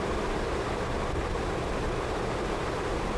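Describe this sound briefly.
Steady background hiss, even and unchanging.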